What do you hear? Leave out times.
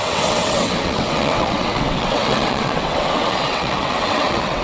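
Electric-hauled intermodal freight train passing close by.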